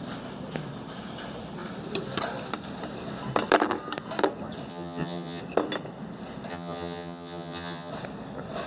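Cutlery clinking against plates as a meal begins: a scatter of sharp clinks, most of them about three and a half seconds in, over a steady background noise.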